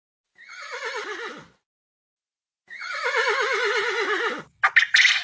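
A pony whinnies twice: a shorter call whose pitch drops off, then a longer, quavering one. Near the end come a few short, sharp calls from a quail.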